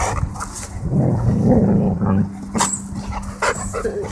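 Two dogs play-fighting: a low growl for about a second and a half, with a few short barks or yips around it.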